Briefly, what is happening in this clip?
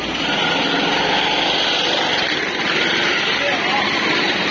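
Busy street ambience: steady motor traffic and the chatter of passers-by.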